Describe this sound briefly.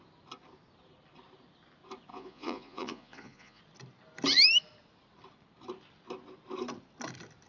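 Canary in a wooden cage.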